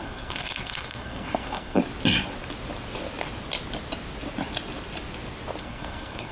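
Close-up chewing of thin, crispy pepperoni pizza. A few crunchy bites come in the first second or so and two more about two seconds in, then quieter, softer chewing clicks.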